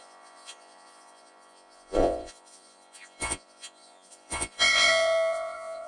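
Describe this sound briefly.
Steel parts of a home-built steel hydraulic press frame being handled: a dull knock, two sharp clicks.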